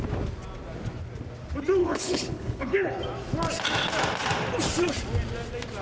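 Ringside sounds of a boxing bout: a few sharp thuds of gloved punches and boxing shoes on the ring canvas, with faint shouted voices from around the ring and a low hum behind.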